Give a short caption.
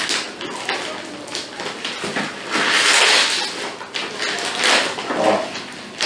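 Brown paper wrapping and packing tape being torn and crinkled off a cardboard parcel. An irregular rustling runs throughout.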